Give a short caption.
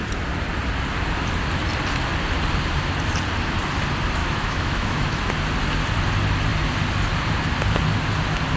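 Steady city street traffic: cars passing, with a continuous low rumble and hiss.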